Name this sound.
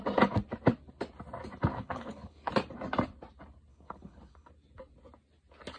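packaging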